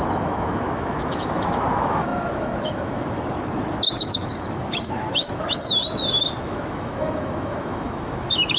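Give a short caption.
European robin singing.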